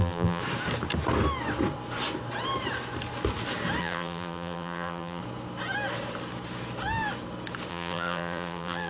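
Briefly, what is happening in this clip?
Newborn kitten mewing.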